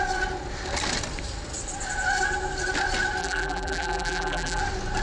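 Wind rushing over the microphone during a bicycle ride through city traffic, with a steady whine. The whine cuts out about half a second in and returns at about two seconds.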